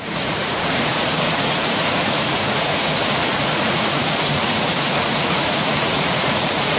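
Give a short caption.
Heavy rain falling.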